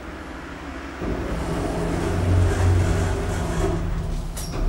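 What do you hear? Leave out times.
Dralle passenger lift: a couple of light clicks.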